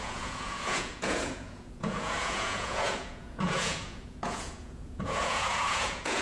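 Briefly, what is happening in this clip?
Steel taping knife scraping along a plasterboard corner as it spreads and smooths joint compound, wiping excess off the edges.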